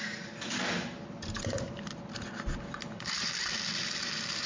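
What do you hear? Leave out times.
Plastic toy monster trucks being handled: repeated plastic clicks, knocks and scraping, with three longer stretches of whirring, rasping noise as the wheels and the gear housing are worked.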